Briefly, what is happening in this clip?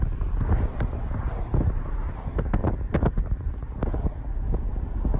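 Road noise inside a moving car: a steady low rumble from the tyres and engine, with scattered short knocks and clicks.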